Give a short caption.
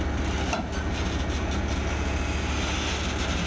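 Heavy diesel engine idling with a steady, deep rumble.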